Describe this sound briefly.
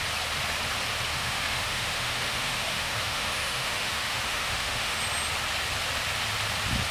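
Fountain water spilling in a curtain over the rim of a raised round basin and splashing into the pool below: a steady, even rushing, with a faint low rumble underneath.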